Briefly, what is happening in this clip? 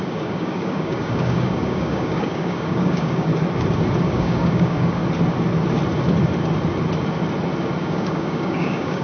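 Cabin noise of a Boeing 747-400 taxiing, heard from a window seat over the wing.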